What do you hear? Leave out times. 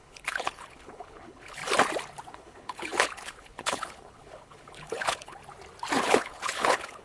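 Small lake waves lapping against rocks.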